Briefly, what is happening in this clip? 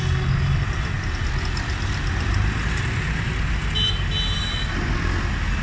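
Large tractors' diesel engines running steadily as they drive past one after another.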